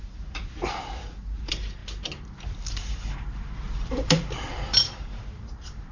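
Scattered metallic clinks and knocks of tools and brake parts being handled during brake work, with one ringing metal clink about four and a half seconds in.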